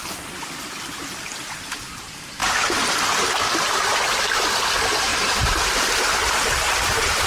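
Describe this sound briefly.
Shallow rocky stream flowing over stones and small cascades: a steady rush and trickle of water.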